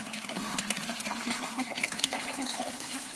The sound of the well on St Stephans day 2021. Water flows from the basin and is channeled into a stream. In the past a chapel was built over the well which is a spring located below giants hill.
England, United Kingdom, December 2021